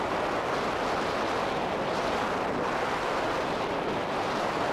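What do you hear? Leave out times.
Loud, steady rush of airflow over a hang glider in flight, buffeting the microphone of a camera fixed to the wing.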